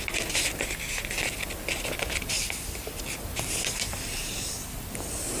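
Square of origami paper being folded by hand on a tabletop, the creases pressed flat: faint rustling and small taps, with two sharper clicks close together about three and a half seconds in.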